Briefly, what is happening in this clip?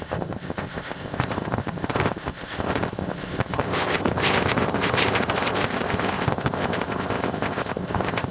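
Wind rushing and buffeting against a phone microphone held at the side window of a moving car, over the car's steady road noise.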